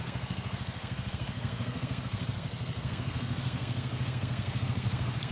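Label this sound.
motorcycle engine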